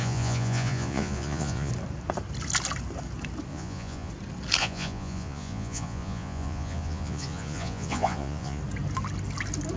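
Water sloshing and lapping in an inflatable paddling pool as baby monkeys swim in it, with a few small splashes. A steady low hum runs underneath.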